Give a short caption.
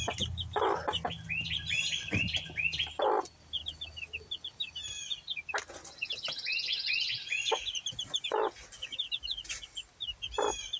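Baby chicks peeping: many short, high chirps in quick succession. Their mother hen clucks among them in short, lower notes.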